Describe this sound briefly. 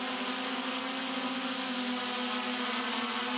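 Electric motors and propellers of a camera multirotor drone humming steadily in flight.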